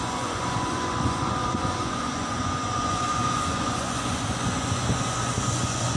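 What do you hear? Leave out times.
Diesel engines of several Caterpillar hydraulic excavators working while digging and loading, a continuous low rumble that rises and falls under load.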